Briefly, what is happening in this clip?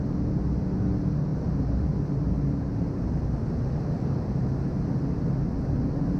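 Speedboat engines running hard under way, a steady low drone, over rushing, churning water and wind buffeting the microphone.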